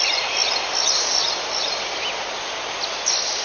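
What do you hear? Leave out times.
Wild birds singing.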